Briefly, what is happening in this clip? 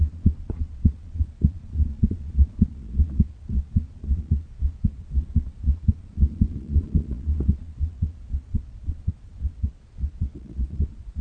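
A person's heartbeat picked up through the chest.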